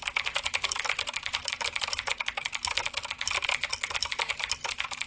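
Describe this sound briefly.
Typing on a Keychron K8 mechanical keyboard with Gateron Blue clicky switches.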